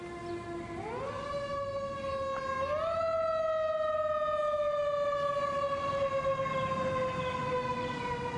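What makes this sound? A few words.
siren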